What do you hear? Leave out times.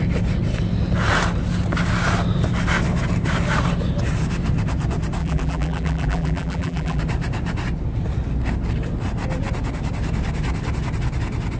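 Scotch-Brite pad scrubbing carbon buildup off a gasoline-soaked GY6 scooter cylinder head: faint, uneven rubbing and scratching, with a few louder scrapes.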